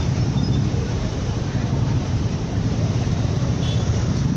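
Steady traffic noise of motorcycles and scooters running at low speed in a packed, slow-moving crowd, a continuous engine rumble.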